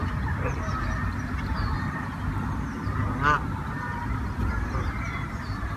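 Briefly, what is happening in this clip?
Canada geese calling: short scattered honks.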